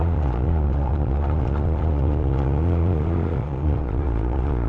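Suzuki GS 150SE single-cylinder four-stroke motorcycle engine running under load on a rough, rocky track. Its note climbs slightly, then drops abruptly about three seconds in and carries on at a lower pitch, with scattered light clicks and knocks over it.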